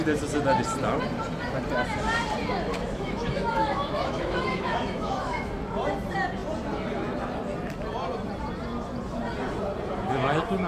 Pernerova ulice, cleaning
city cleaners and sudden quarell of roma citisens.